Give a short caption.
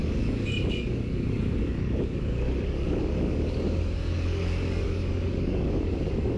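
Riding noise from a small motorcycle recorded on the camera's built-in microphone: a steady rush of wind over the engine running at cruising speed in traffic.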